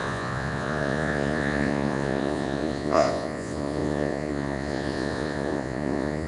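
A dog barks once, about three seconds in, over a steady noise.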